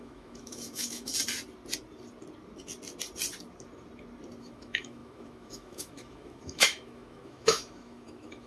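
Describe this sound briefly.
A small knife peeling the skin off a raw jicama in short scraping strokes, between many sharp, crisp clicks from biting and chewing the crunchy flesh.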